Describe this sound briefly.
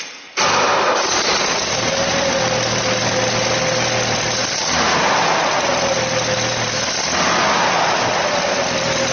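Three sharp knocks, each ringing away.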